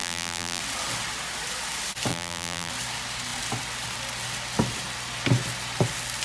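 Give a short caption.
Fried rice sizzling in a frying pan while a wooden spoon stirs and scrapes through it, with scattered knocks of the spoon against the pan.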